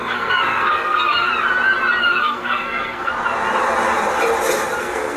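A flock of birds calling over one another, a busy chorus of short squawks and cries.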